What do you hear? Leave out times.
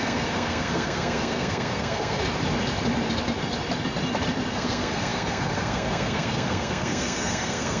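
Passenger train of LHB coaches rolling past, a steady loud wheel-on-rail rumble with clickety-clack over the rail joints.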